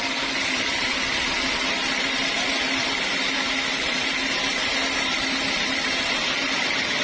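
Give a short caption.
Homemade band sawmill running steadily, its band blade cutting lengthwise through a teak log with an even, unchanging mechanical noise.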